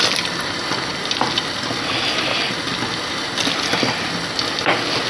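A metal ladle stirring soup in a pot, the broth sloshing faintly, with a few sharp clicks of the ladle against the pot, the loudest a little before the end.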